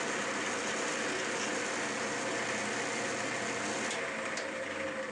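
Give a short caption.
Clausing metal lathe running in reverse under power, with its motor and gear train making a steady hum during a threading pass on a Delrin rod.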